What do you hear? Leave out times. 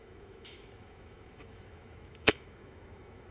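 Airsoft rifle built on a VFC M27 body firing four single shots, each a short sharp crack.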